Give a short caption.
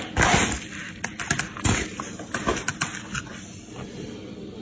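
Yellow padded bubble mailer being torn open and handled.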